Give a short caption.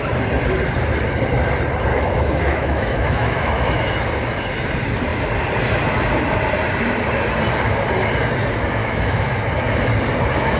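Container wagons of an intermodal freight train rolling past close by: a loud, steady rumble of steel wheels on the rails.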